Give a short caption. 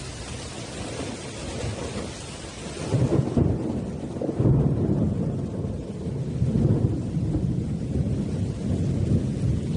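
Heavy rain pouring steadily onto a wooden deck.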